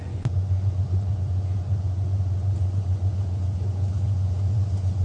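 A steady low machine hum, with a single sharp click about half a second in.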